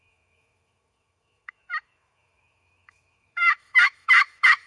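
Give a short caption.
Hand-held turkey call being run.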